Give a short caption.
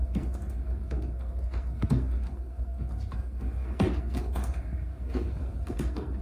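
Persian cat's claws scratching and catching on the rope wrapping of a scratching post: irregular short scratches and clicks.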